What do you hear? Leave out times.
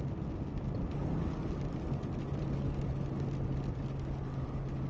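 Car cabin noise while driving: a steady engine hum over tyre and road noise.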